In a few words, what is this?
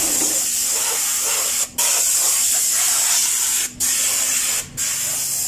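spray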